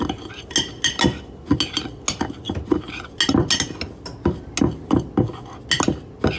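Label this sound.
utensil stirring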